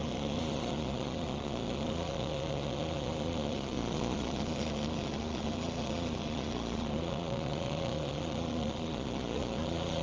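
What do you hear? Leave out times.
Miller Bobcat engine-driven welder-generator running steadily, its pitch dipping briefly a few times, with the crackle of a stick-welding arc on steel pipe.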